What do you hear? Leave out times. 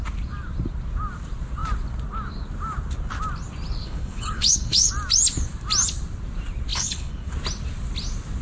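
Songbirds calling.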